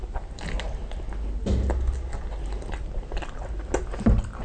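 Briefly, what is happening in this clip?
Close-up eating sounds of a person chewing and biting chicken and rice.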